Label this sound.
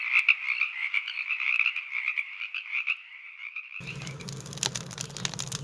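frog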